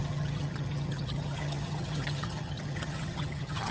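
Stream water trickling and splashing, with small scattered splashes. Under it a steady low hum fades out about three seconds in.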